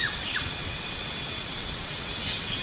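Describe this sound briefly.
Summer insects shrilling.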